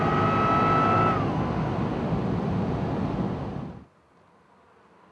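Cabin sound of the Geiger Corvette C6's supercharged V8 pulling at high speed, with a high whine that climbs slightly and then falls away about a second in as the throttle eases. Engine and road noise carry on until an abrupt cut about four seconds in, after which it is quiet.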